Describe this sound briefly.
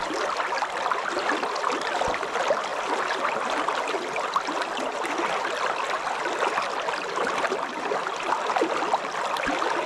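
A river flowing: a steady rush of water with many small trickles and splashes.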